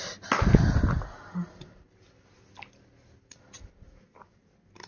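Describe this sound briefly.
Hands rubbing and squeezing soaked pinto beans in a bowl of water to slip off their skins: scattered soft wet squelches and clicks.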